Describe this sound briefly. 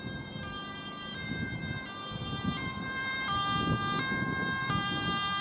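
Ambulance siren sounding a high-low two-tone pattern, growing louder as it approaches.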